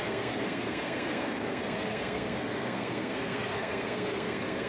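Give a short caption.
Steady rushing noise of storm wind and heavy sea heard from a container ship's bridge.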